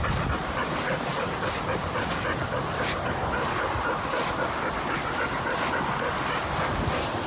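A dog panting quickly and evenly.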